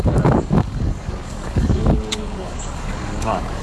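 Wind buffeting the microphone outdoors, a low rumble that comes and goes, with brief indistinct talking.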